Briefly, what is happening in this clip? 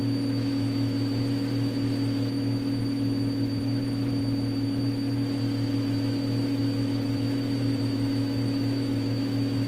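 Cessna 206 Stationair's engine and propeller giving a steady low drone in flight, with a faint thin high whine above it; it does not change.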